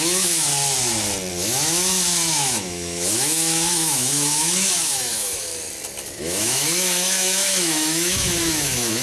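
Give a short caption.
Two-stroke chainsaw cutting into the trunk of a dead pine.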